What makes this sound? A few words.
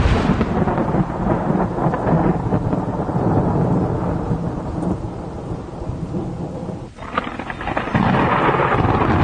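thunder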